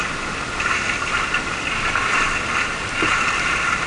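Water splashing and sloshing steadily as a freestyle kayak drives its stern under and cartwheels on flat water, with a small sharp splash or knock a little after two and a half seconds in.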